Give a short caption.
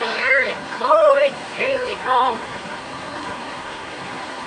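A shallow river rushing steadily over rocks and small rapids.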